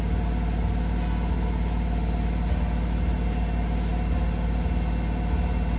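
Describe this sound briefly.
Steady low mechanical hum, like a motor or fan running.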